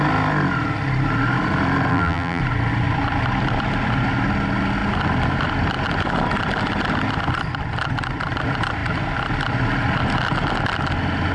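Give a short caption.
BMW F800GS parallel-twin engine running under way on a gravel track.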